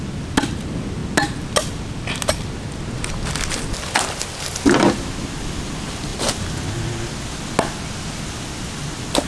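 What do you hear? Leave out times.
Heavy knife chopping through eagle ray flesh and cartilage onto a wooden stump block.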